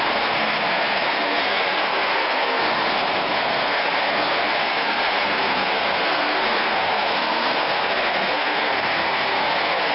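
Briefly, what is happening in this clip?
Heavy rain falling in a steady, loud, unbroken hiss.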